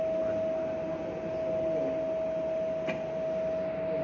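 A steady mid-pitched hum over room noise, with one faint click about three seconds in. No gunshot is heard.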